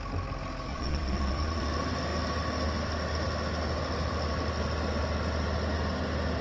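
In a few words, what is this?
sprayer engine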